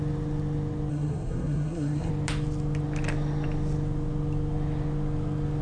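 Steady low electrical hum, with one sharp click of plastic labware being handled (microcentrifuge tube and micropipette) about two and a half seconds in and a few faint clicks just after.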